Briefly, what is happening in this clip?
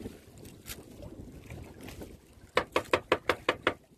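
Wind on the microphone and sea water around a small outrigger fishing boat.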